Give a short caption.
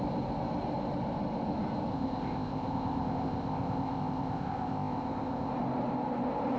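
Kyoto Municipal Subway Tozai Line train running through the tunnel, heard from inside the car: a steady loud rumble of wheels and running gear with a faint high steady whine.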